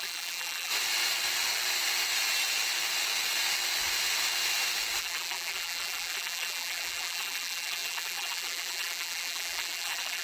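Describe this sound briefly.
Angle grinder running at speed with a CD mounted as its cutting disc, grinding into a wooden dowel: a steady high whine over a rasping hiss. The pitch sags slightly now and then as it bites. The plastic disc is wearing away and melting into strands instead of cutting cleanly.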